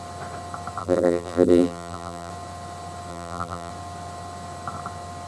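Steady electrical hum from the recording setup, with scattered faint clicks and two short murmured voice sounds about a second in.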